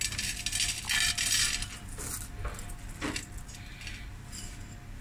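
Crispy fried onions sprinkled by hand onto a sandwich and its ceramic plate: faint, scattered little patters and clicks of the crisp pieces landing, in several short bursts.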